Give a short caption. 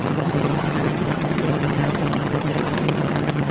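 A large audience making a rainstorm with their hands and feet: a dense, steady patter of many small claps, slaps and stomps imitating heavy rain.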